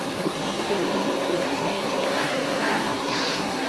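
Steady background hiss with a faint steady hum underneath and no clear sound event.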